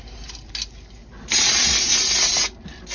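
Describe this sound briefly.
Aerosol can of black spray paint hissing in short, separate bursts, about a dozen in all.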